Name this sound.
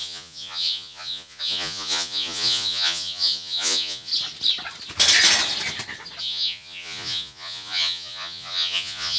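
partridge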